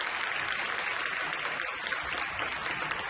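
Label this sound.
applause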